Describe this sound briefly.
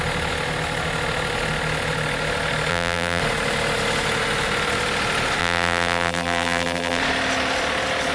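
Diesel engines of a column of John Deere tractors driving past one after another, a steady engine hum.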